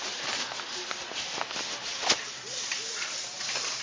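Supermarket background noise: a steady hiss of the shop floor with faint, distant voices and a few short clicks, one sharp click a little past halfway.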